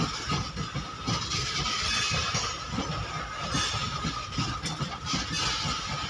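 Loaded freight wagons rolling steadily past, their steel wheels clattering over rail joints in a continuous run of low knocks over a rushing hiss.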